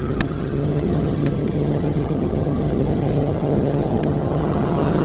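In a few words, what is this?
wind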